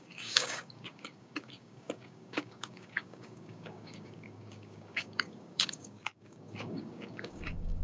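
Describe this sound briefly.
Crispy fried chicken being bitten and chewed close to the microphone: a run of sharp crunches with softer chewing between.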